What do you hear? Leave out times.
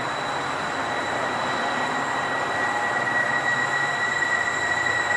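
Approaching diesel-hauled grain train, unseen, its rumble growing steadily louder.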